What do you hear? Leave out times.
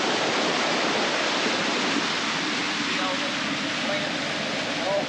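A swamp buggy's engine runs with a steady drone while its huge tractor tyres churn and splash through flooded trail water in a continuous rushing wash.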